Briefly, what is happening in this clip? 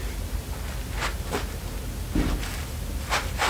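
A man breathing hard during push-ups: a series of short, breathy exhales and intakes, a few scattered through.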